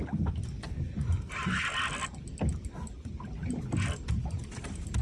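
Small boat on the open sea: uneven low rumbling of water moving against the hull, with a short hiss about one and a half seconds in.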